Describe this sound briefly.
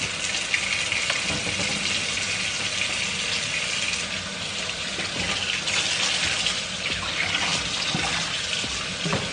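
Kitchen faucet running steadily into a stainless steel sink while hands are rubbed and rinsed under the stream.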